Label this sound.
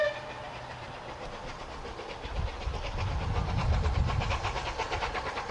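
steam locomotive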